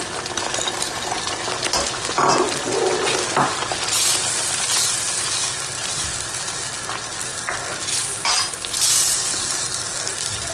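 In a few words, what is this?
stirring pan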